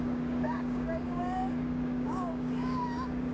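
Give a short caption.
1971 Pontiac Firebird engine running steadily at speed on track.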